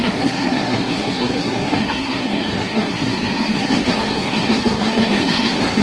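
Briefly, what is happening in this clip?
A WAG-5 electric locomotive and its passenger coaches pass on the line with a steady rolling rumble.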